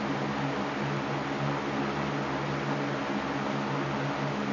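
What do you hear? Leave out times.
Electric fan running steadily: an even rush of moving air over a low, constant motor hum.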